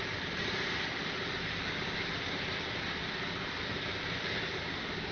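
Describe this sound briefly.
Steady machine hum holding several fixed tones.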